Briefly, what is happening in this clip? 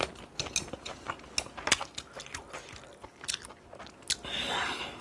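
Close-miked mukbang eating of spicy stir-fried noodles and kimchi: repeated bites, crunching and wet chewing.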